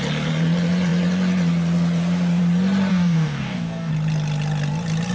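Ferrari 458 Italia's V8 engine idling steadily, its pitch rising briefly and dipping back near the middle before settling.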